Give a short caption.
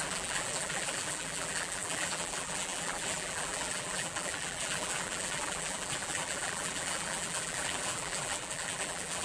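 Heavy tropical rain pouring steadily onto dense foliage, an even hiss of countless drops on leaves.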